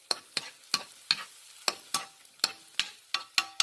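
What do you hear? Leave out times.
A spoon stirring scrambled eggs in a nonstick frying pan: rapid, irregular taps and scrapes against the pan, some ringing briefly, over a light sizzle of the eggs frying.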